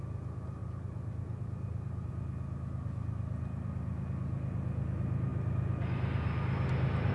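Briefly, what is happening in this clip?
BNSF freight train's three diesel locomotives approaching, their engine rumble growing steadily louder.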